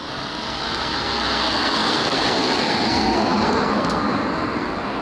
Sound effects > Vehicles
tampere car7
car passing by near Tampere city center
automobile, vehicle, car